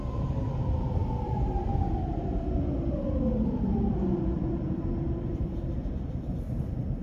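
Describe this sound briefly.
E231 series 800 commuter train braking into a station, heard from inside the car: the whine of its VVVF inverter traction motors falls steadily in pitch over a low running rumble.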